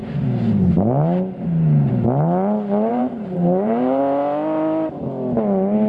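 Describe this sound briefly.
Rally car engine revved hard on a gravel stage, its pitch climbing and dropping sharply about half a dozen times as it slides through a corner and shifts gear.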